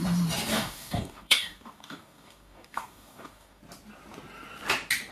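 A person chewing a mouthful of sate, with soft wet crackly eating sounds. A few sharp light clicks come at intervals, the loudest between a half and one and a half seconds in.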